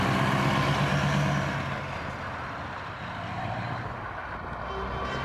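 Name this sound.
truck engine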